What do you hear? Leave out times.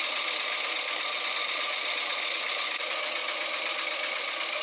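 PM Research No. 7 model steam engine running steadily on steam from a copper boiler.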